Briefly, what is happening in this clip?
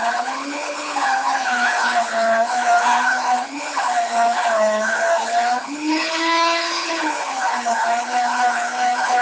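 Dremel rotary tool running at high speed under a table, its bit working the curved edge of a plywood piece.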